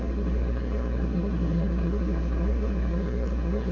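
Steady electrical mains hum: a low, unchanging buzz with a ladder of evenly spaced overtones.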